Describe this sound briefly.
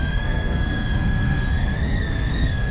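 Wind rushing over the microphone of a paraglider in flight.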